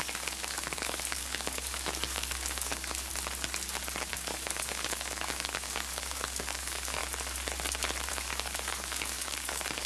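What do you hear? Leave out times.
Steady rain falling and spattering on wet stone steps and paving, an even hiss of many drops.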